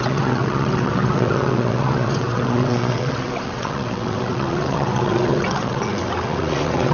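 Steady low engine hum with several pitches at once, running on evenly without rising or falling.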